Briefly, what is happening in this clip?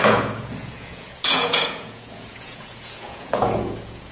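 A series of irregular knocks and clatters of a ceramic serving bowl and a frying pan being handled on a countertop.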